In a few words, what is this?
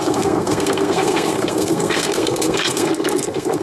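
welding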